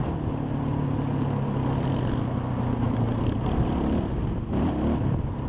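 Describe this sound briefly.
The 570 ATV's engine running under throttle along a gravel trail. Its pitch holds steady for stretches and shifts up and down.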